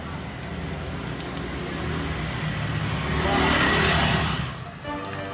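A vehicle passes close by in the street, swelling to its loudest about four seconds in and then fading, over a low steady rumble.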